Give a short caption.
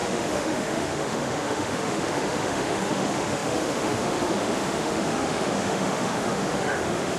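Steady rushing and swishing of floodwater churned up as a vehicle wades along a flooded road.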